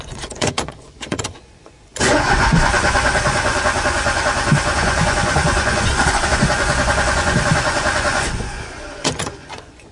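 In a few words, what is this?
car engine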